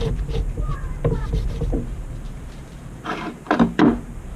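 Soft rubbing of a rag wiping the underside of a Proxxon PD 250/e lathe's compound slide, then a few sharp knocks about three to three and a half seconds in as the compound is handled.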